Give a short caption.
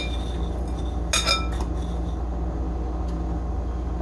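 Kitchen dishes and utensils clinking.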